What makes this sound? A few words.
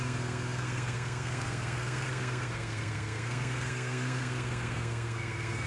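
snowmobile engine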